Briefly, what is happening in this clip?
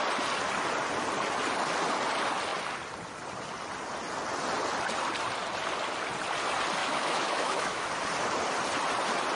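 Small waves breaking and washing up on a sandy beach.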